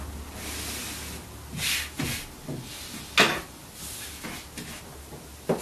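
A few small knocks and rubbing sounds of objects being handled and set down on a tabletop, the sharpest about three and a half seconds in.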